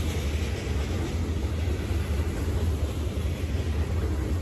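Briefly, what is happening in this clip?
Freight train's covered hopper cars rolling past close by: a steady, loud rumble of steel wheels on rail.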